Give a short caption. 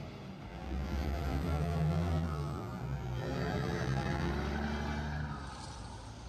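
Semi trucks passing on the highway with engine drone and tyre noise.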